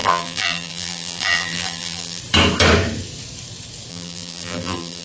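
A wooden spatula stirs pav bhaji masala frying in butter in a small stainless steel pan. It knocks sharply against the pan about five times in the first three seconds, over a faint sizzle.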